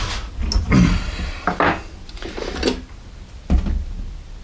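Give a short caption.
Scattered metallic clinks and knocks of hand tools and nuts and bolts being handled against a lawnmower's steel deck, a few sharper clinks among softer handling knocks.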